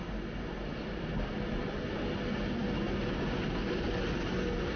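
Avanti West Coast Class 390 Pendolino electric train pulling slowly into the platform and sliding past close by. It makes a steady rumble of wheels and motors with a low hum, and grows gradually louder as the coaches pass.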